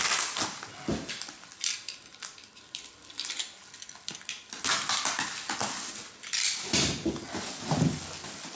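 Plastic bubble wrap rustling and crinkling as it is pulled and handled around a packed drum shell, in several irregular bursts with short quieter gaps between them.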